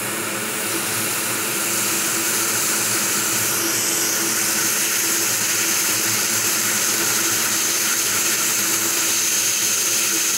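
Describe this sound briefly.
Hot air rework station blowing a steady hiss of air with its airflow turned up, heating a BGA chip to reflow its solder balls.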